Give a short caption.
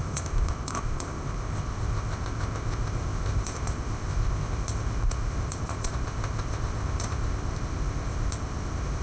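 About a dozen sharp, irregular clicks of a computer mouse and keyboard in use, over a steady low hum.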